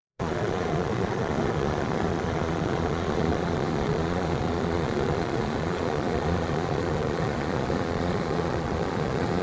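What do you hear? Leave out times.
Mountain stream rushing over boulders, a steady white-water noise.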